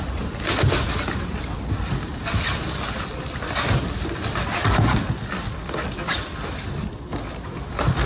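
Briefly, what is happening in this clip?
A person climbing down off a stack of cardboard boxes and shrink-wrapped pallets: irregular thumps, scuffs and creaks of cardboard under his weight.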